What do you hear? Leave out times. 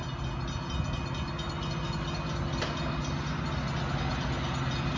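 Diesel locomotives of an approaching Norfolk Southern freight train, three units, giving a steady low engine drone that grows slowly louder.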